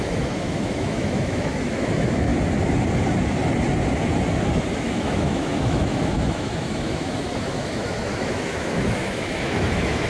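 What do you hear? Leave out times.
Ocean surf washing on the beach as a steady rush.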